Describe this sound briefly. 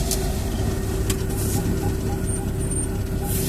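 Steady engine and tyre drone of a car driving along a paved road, heard from inside the cabin.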